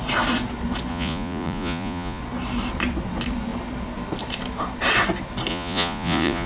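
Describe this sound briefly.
Close-up eating sounds.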